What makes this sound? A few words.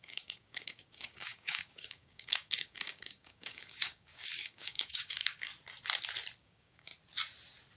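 sachet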